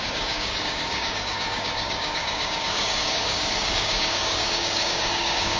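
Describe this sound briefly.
Biomass gasifier charcoal machinery running steadily: a continuous machine hum with several steady tones over a noisy bed.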